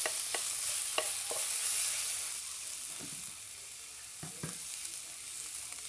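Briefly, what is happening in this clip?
Marinated chicken tenderloin sizzling in hot oil in a frying pan, just tipped in and stir-fried with a spatula that scrapes and taps against the pan now and then.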